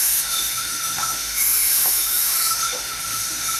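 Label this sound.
bandsaw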